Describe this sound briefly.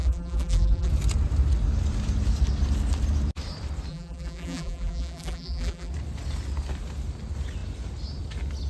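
Outdoor ambience: a steady low rumble with scattered short, high chirps or rustles. The background changes abruptly at several cuts.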